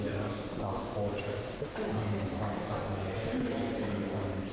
Soundscapes > Indoors
LNDN SOUNDS 010
Some snippets of talking recorded in an art gallery in central London. lots of overlapping echoing voices, mostly indiscernible. Unprocessed sound, captured with a Zoom H6
ambient, english, indoors, london